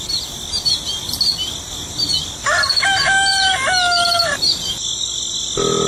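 Farmyard ambience: small birds chirping over a steady insect trill, with a rooster crowing for about two seconds in the middle. A steady droning hum starts near the end.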